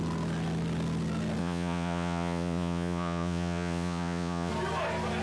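Loud, steady amplifier drone from the band's rig: one low note held and ringing on through distorted amps between songs. Voices are mixed in, clearest near the end.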